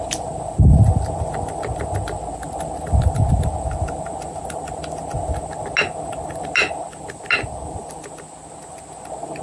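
Small plastic sprinkle pots being handled, with a couple of soft bumps, then three sharp plastic clicks about a second apart as sequins are shaken out over glue in a glass tray. There is a steady faint hum underneath.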